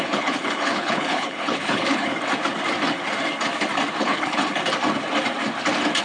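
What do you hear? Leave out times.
Hotpoint NSWM 843C front-loading washing machine in its wash phase, the inverter motor turning the fully loaded drum through water: steady churning and sloshing with many small rattling clicks.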